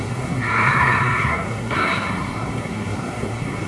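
A faint, slow, deep breath taken during a stethoscope lung check: a longer draw starting about half a second in, then a shorter, softer one.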